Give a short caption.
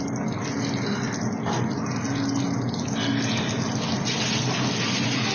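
Braised pork simmering in its sauce in a frying pan on a gas stove.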